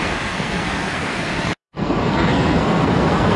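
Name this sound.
ambient noise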